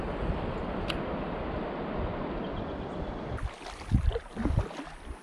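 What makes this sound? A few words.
kayak paddle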